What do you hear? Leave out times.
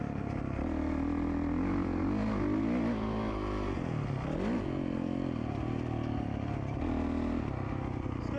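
Motocross bike engine being ridden, its revs rising and falling over and over.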